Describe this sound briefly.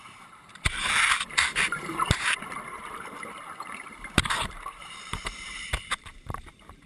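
Underwater sound from a scuba diver's camera: steady muffled hiss of the regulator.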